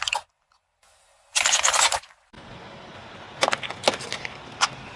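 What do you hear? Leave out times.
A car tyre crushing objects on pavement, heard as several short takes of crackling, popping and crunching, each cut off abruptly by silence.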